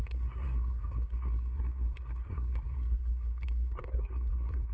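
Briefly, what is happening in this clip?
Mountain bike riding over a rough grass and dirt trail, heard through a GoPro action camera: a loud, steady low rumble of wind and vibration on the camera.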